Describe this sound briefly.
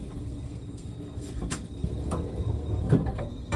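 Inside a JR Kyushu 787-series express car standing at a station platform.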